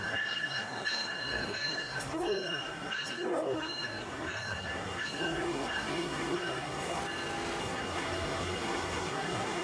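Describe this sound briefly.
Tri-Rail Brookville BL36PH diesel-electric locomotive pulling out of a station.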